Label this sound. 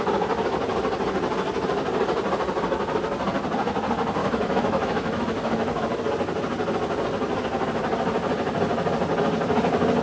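train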